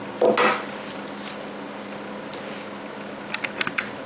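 Scissors cutting plastic canvas: one short snip about half a second in, then a few light, sharp clicks near the end.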